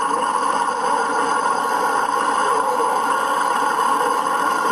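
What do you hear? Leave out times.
Ford Trimotor's three radial engines running steadily as the airliner readies for takeoff, heard through the hiss of an old film soundtrack.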